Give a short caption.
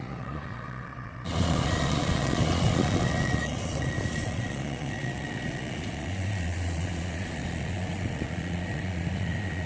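Diesel engine of a loaded sugarcane truck running steadily, with a reversing alarm beeping repeatedly over it.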